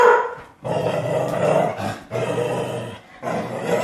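Border collie giving one short, loud bark at the start, then growling in three long, rough grumbles of about a second each as it is brushed with a rubber curry comb.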